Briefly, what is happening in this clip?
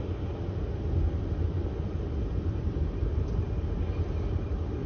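Steady low rumble of a Boeing 737-500's cockpit during taxi: its CFM56 engines at idle, with airflow and the rumble of the wheels rolling over the taxiway, under a faint steady hum.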